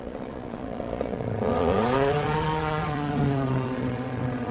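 Chainsaw running, revving up sharply about one and a half seconds in and held at high revs.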